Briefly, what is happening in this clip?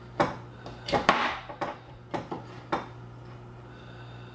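Picking and scraping at the hard wax seal over the neck of a whiskey bottle: a handful of irregular scrapes and knocks.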